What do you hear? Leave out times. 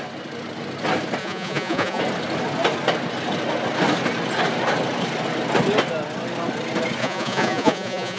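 Miniature park train running on its narrow-gauge track, heard from aboard: wheels clicking over the rail joints over a steady engine hum.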